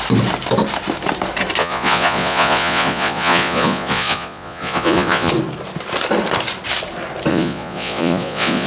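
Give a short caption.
Irregular crinkling and rustling of a plastic padded mailer and bubble wrap as the mailer is cut open and a bubble-wrapped parcel is pulled out. Sharp crackles run all through.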